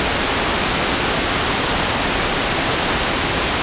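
Steady, even hiss with no distinct events: the background noise of an old camcorder recording.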